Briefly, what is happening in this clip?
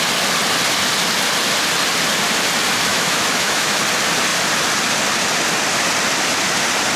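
Shallow brook running over its muddy bed.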